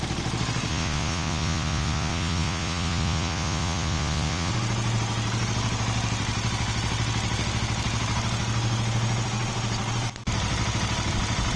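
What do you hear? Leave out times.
Motorstar Cafe 400 motorcycle engine idling steadily.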